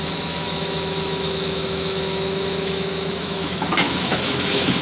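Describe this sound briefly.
Hitachi Zaxis crawler excavator's diesel engine running steadily as it digs mud, with a higher steady tone over the engine that breaks off and returns, and a few sharp clanks.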